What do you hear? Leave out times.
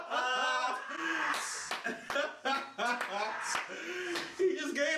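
Men laughing hard, with about six sharp hand claps scattered through the laughter.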